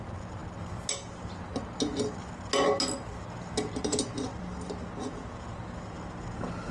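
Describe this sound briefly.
Irregular metallic clicks and clinks of hand tools working on a Victor induction phonograph motor as a nut is tightened down, with a few sharper clinks standing out.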